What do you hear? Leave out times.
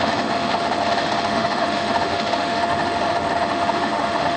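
A small motor running steadily: an even hum and hiss with a constant whine that does not change.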